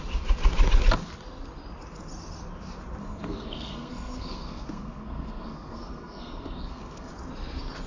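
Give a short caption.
Small garden birds chirping and singing in short phrases over a steady low background rumble.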